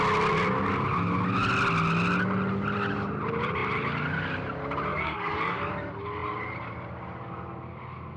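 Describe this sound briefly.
Ford SN95 Mustang drift cars tandem drifting: engines revving up and down with tyres squealing.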